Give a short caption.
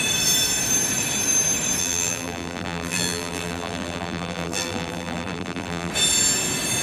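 Freight train cars rolling past: a steady rumble of wheels on rail, broken by repeated bursts of high-pitched squealing.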